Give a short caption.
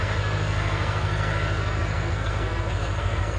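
An engine running steadily at idle, with an even low throb.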